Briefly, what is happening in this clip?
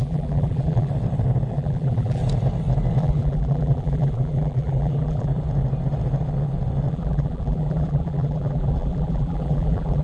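Steady wind rumble on a bicycle-mounted camera's microphone during a fast descent on a paved mountain road, mixed with tyre noise on the asphalt; it eases briefly a few times.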